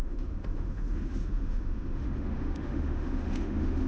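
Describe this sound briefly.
A car driving at steady speed: a loud, even low rumble of engine and road noise with a faint steady engine hum above it.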